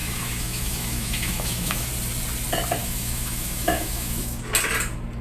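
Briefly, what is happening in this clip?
A silicone spatula stirring and scraping thick chocolate cake batter around a plastic tub, with short scrapes and knocks against the side.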